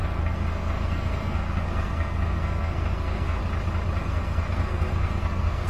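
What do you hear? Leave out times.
Iveco Cursor 8 diesel of an Irisbus Citelis city bus idling, heard from inside the cabin.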